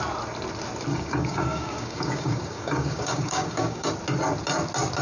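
A spatula stirring thick chicken curry in a metal pan: soft wet squelching and scraping, then from about three seconds in quick knocks and scrapes against the pan, about four a second.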